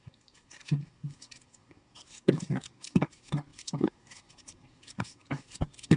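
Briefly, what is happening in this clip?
Small knife paring the skin off a persimmon: faint scraping and soft clicks.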